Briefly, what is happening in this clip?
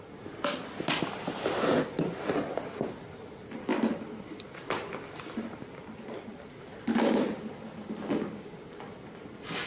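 Irregular clicks, knocks and short scrapes of a hard plastic toy grasshopper being pawed and nudged about on a tiled floor by a kitten.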